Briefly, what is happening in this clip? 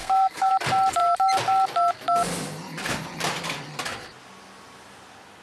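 Phone keypad touch-tone dialing.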